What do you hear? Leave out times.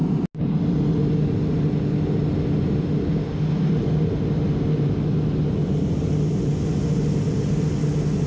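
Steady cabin noise of a McDonnell Douglas MD-88 in flight, heard from a seat over the wing: a deep airflow and engine rumble with a steady hum from its rear-mounted Pratt & Whitney JT8D turbofans.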